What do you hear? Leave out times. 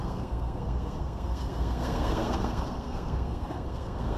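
Steady rumble of a GMC Suburban towing a wooden flatbed trailer over a dirt road, the road and vehicle noise running continuously without a break.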